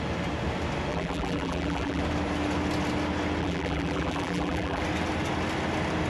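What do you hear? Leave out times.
Scania L94UB bus heard from inside the saloon while under way: steady engine and road noise with body rattles, the engine note climbing slowly and dropping back several times as it pulls through the gears.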